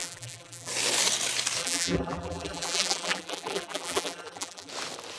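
A large cardboard template rustling, crackling and flexing as it is handled and spread out, scraping over plywood sheets.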